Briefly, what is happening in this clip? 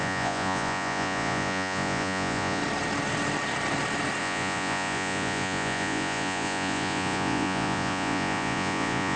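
Volvo FL250 side-loader garbage truck working a kerbside pickup: its diesel engine runs steadily under a hydraulic whine while the lift arm handles a recycling bin, with clattering and knocks as the recyclables are tipped and the bin is set down.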